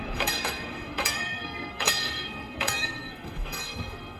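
Doorbell ringing repeatedly: about five bright, ringing chimes, roughly one every second.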